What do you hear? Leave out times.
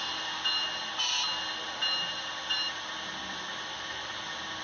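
HO-scale model Amtrak train running in on the layout track: a steady whine and the rumble of wheels on the rails.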